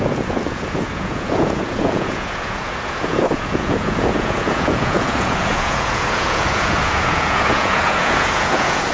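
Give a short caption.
Snowstorm city street ambience: a steady hiss of wet snow and slush.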